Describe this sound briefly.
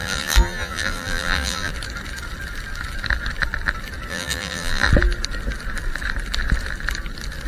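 Skis swishing through deep powder snow on a descent, with wind buffeting the microphone.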